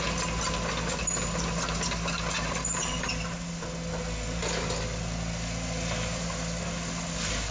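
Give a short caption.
Sumitomo crawler excavator's diesel engine running steadily as the machine travels on its steel tracks, with scattered sharp knocks and clanks.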